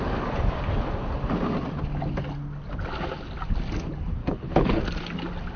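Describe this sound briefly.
Wind buffeting the microphone on an open canoe, a steady rumbling noise.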